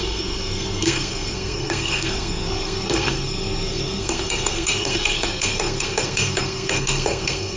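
Metal spoon clinking lightly against a ceramic coffee mug while stirring in milk: a few scattered clinks, then a quicker run of about three a second in the second half.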